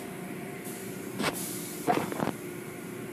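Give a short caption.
Automatic tunnel car wash machinery running.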